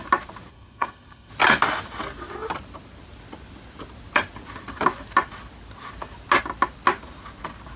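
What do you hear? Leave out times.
A long metal screwdriver working slowly at a Hoover Turbo Power upright's green plastic base housing to free a part: irregular clicks, taps and short scrapes of the blade against plastic.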